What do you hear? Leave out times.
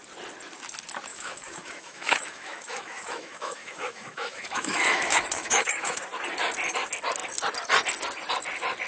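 A dog panting hard in excited play, in quick rough breaths that grow louder in stretches.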